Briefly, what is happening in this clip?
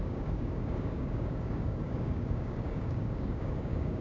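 Steady loud rumble and rush inside the passenger cabin of the Shanghai Maglev, a Transrapid magnetic-levitation train, as it accelerates past 410 to 420 km/h toward its top speed. The noise is even, with no breaks or knocks.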